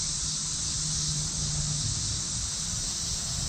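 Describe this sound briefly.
Summer insects buzzing in a steady high chorus.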